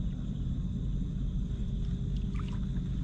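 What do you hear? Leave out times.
Shallow seawater sloshing and splashing around a person wading with a hand net.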